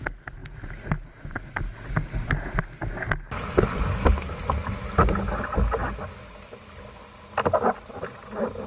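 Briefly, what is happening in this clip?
Surf and whitewater rushing and sloshing around a small capsized skiff, picked up by a boat-mounted action camera.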